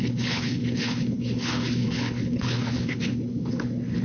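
Cardboard baseball cards being flipped through by hand, each card sliding off the stack with a soft papery swish a few times a second, over a faint steady hum.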